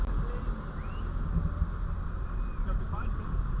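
Steady low rumble of a vehicle towing a dive boat on its trailer across the sand, with faint voices.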